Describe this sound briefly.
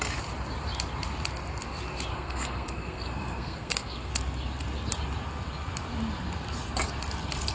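Open wood fire in a clay hearth crackling, with irregular sharp pops over a steady low rumble of burning.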